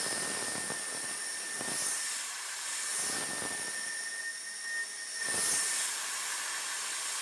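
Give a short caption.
Milling machine running and cutting holes in a PVC part: a steady high whine and hiss from the spindle, with the cutting sound swelling and easing at irregular intervals as the tool works into the plastic.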